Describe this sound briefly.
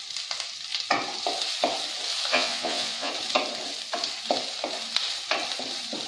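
Finely chopped onions sizzling in hot oil in a kadhai.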